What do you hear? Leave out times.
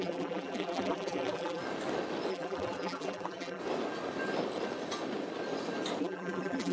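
Freight train cars rolling past, steel wheels clacking over the rail joints.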